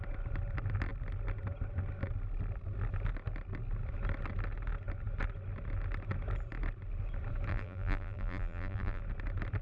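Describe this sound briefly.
Wind rumbling on a mountain bike rider's action-camera microphone while riding over snow, with a constant rattle and scatter of clicks from the bike.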